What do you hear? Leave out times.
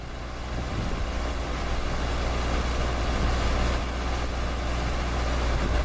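Diesel tractor engine running steadily under load while pulling a super seeder through the soil, a loud, even low hum.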